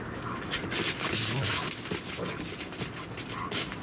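Dogs playing and tussling, with irregular bursts of scrabbling and rustling noise that are loudest about a second in.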